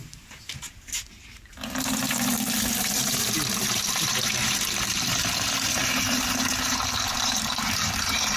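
Tibetan barley wine (chang) pouring from a mesh straining cloth into a metal tub, a steady stream of liquid splashing into the tub that starts about two seconds in.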